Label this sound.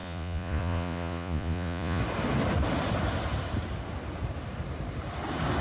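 ocean waves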